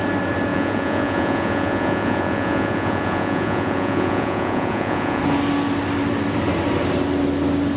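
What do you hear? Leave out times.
Terex RT665 rough-terrain crane running steadily, its engine and hydraulics making a continuous drone.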